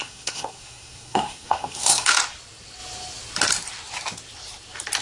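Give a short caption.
Irregular light clicks and clinks of a paintbrush against a watercolour palette and its paint pans while painting.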